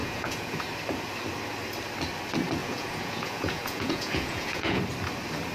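Scattered light clicks and knocks of a washing machine's plastic water inlet valve being handled and turned against its housing and wiring, with the sharpest click about five seconds in.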